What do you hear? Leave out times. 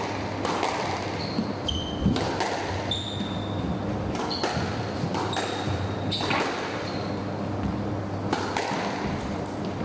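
Squash rally.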